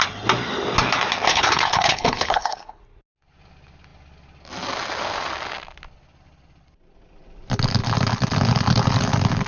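Hollow plastic toys cracking and snapping apart under a car tyre: a rapid run of sharp cracks lasting about three seconds. Later come two stretches of steady rushing noise, one short and one about two seconds long.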